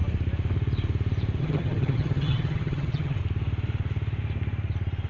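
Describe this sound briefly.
Motorcycle engine running steadily at low road speed, a rapid even putter.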